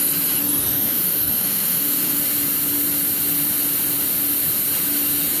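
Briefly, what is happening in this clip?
Air-acetylene brazing torch flame hissing steadily as it heats a copper joint to braze a filter drier into a refrigerant line, with a steady low hum underneath.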